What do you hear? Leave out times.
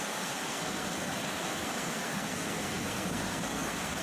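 Steady rushing noise of airliner jet engines at taxi idle across the airfield.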